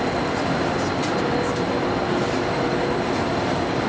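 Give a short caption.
Steady, even train noise as a Frecciabianca train pulls slowly into a station platform. Faint short squeals of wheels on the rails come and go.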